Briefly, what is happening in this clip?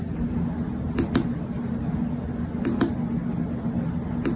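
Small push-button clicker on an LED face mask, pressed to step through the light colours.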